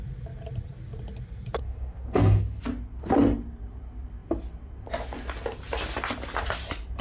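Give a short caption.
Handling and unboxing noises.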